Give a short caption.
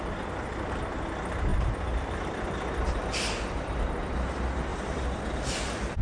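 Blizzard wind rumbling on the microphone over a steady wash of city traffic noise.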